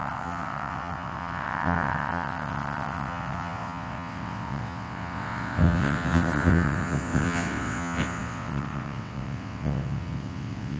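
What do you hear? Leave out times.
Distant aerial fireworks going off.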